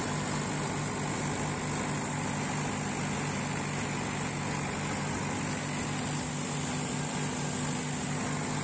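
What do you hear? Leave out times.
Mercedes diesel engine of a 50 kVA ADK generator set running at a constant speed on a test run, an even, unchanging engine drone with a steady low hum.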